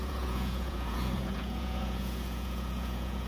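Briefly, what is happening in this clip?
JCB 3DX backhoe loader's diesel engine running steadily.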